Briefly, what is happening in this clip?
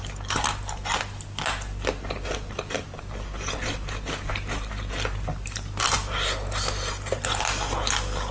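Close-miked biting and chewing of a frozen watermelon-shaped dessert: irregular crisp crunches and clicks that come in clusters, over a low steady hum.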